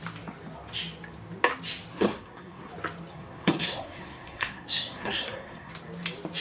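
Wet squelching and slopping as a glass jar is scooped through green peppers in tomato sauce and filled, with irregular clicks of the glass and a spoon among the peppers.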